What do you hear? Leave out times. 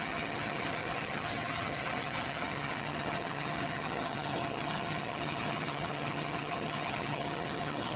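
Homemade engine-driven circular sawmill ripping a large log lengthwise into boards: the engine runs under load while the circular blade cuts steadily through the wood, with a steady whine over the sawing noise.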